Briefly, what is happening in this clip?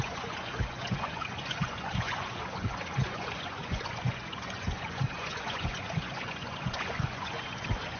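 Baby sleep sound.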